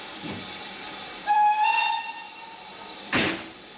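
A steam locomotive's whistle sounds once, a single tone sliding slightly upward for about a second. A sharp clank follows near the end.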